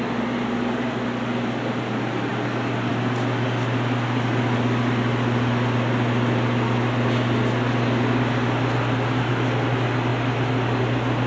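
Steady low electrical hum with an even fan-like hiss from refrigerated glass-door drink coolers running, their compressor and fans, growing a little louder about three seconds in.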